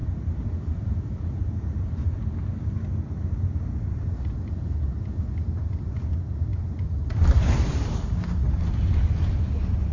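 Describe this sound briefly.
Steady low rumble inside an Airbus A380's cabin as it taxis after landing: the engines at idle and the wheels rolling on the taxiway.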